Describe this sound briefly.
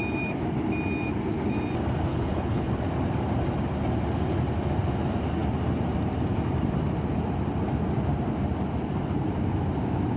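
Lovol RG108 crawler combine harvester running steadily while cutting rice, its engine and harvesting machinery making a constant drone.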